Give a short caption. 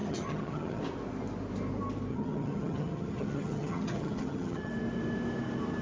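Ambience inside a stationary Shinkansen car and on its platform. A steady low hum runs under scattered clicks and knocks.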